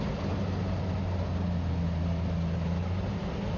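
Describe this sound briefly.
Kubota tracked rice combine harvester's diesel engine running steadily under load while it cuts rice, a constant low engine hum.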